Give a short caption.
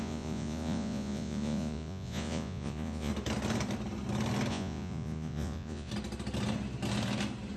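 Harley-Davidson V-twin motorcycle engine running, with throttle blips.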